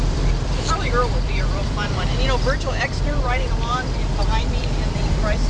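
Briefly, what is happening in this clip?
Steady engine and road drone inside an old car's cabin on the highway.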